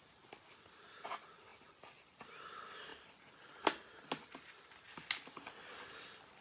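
Plastic deli-cup mantis container being handled: a few light taps and rustles of plastic, the sharpest about three and a half seconds in and again a second and a half later.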